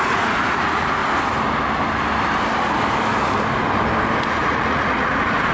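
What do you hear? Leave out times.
Steady roar of road traffic.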